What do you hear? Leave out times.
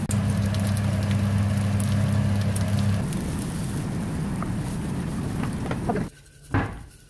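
Eggs frying in a non-stick pan: a light crackling sizzle over a steady low hum, with small scrapes and taps of a wooden spatula.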